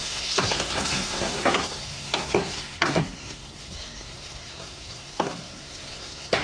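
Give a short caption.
Potato and chickpea curry sizzling in hot oil in a stainless steel pot after a little water is added.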